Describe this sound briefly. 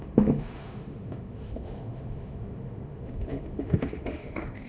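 A bowl is set down on a wooden board with one sharp knock.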